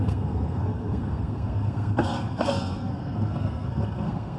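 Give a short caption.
Double-stack intermodal well cars rolling past on steel wheels.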